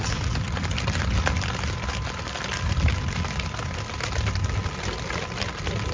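Steady rain pattering on the tent fabric, heard from inside the tent as a dense hiss of fine ticks, with a low rumble underneath.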